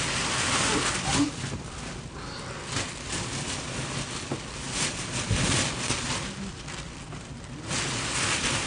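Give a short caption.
Thin plastic shopping bag crinkling and rustling in several bursts as it is handled and clothing is pulled out of it.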